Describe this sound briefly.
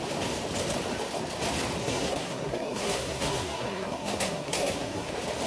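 Train running across a steel truss bridge, heard from on board: a loud, steady rumble of wheels on the rails.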